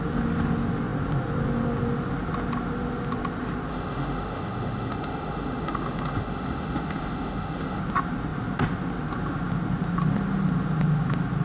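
Scattered computer mouse clicks and key presses while text is copied and pasted, with one louder sharp click about nine seconds in, over a steady low background hum.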